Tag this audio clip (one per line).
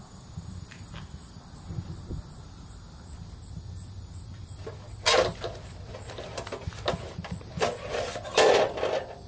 close
clunk
crickets
door
female
footsteps
mail
mailbox
male
man
metal
newspaper
open
paper
porch
shoes
small-town
snail-mail
talk
tennis-shoes
traffic
tv
weather-stripping
woman
wooden-door